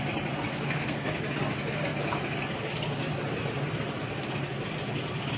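Railway station background noise: a steady low hum from trains standing at the platforms, under a faint even rush.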